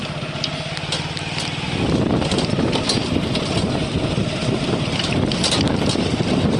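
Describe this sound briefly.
Motorcycle engine running steadily while riding over a rough road, with scattered knocks and rattles.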